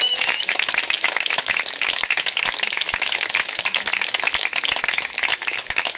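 Audience applauding: dense, continuous clapping, with a short wavering whistle right at the start.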